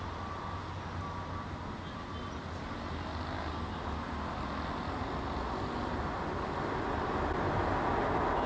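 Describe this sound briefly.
Airbus A320 airliner's jet engines on final approach, a whine that glides down in pitch as the jet passes, over a dense rush of engine noise.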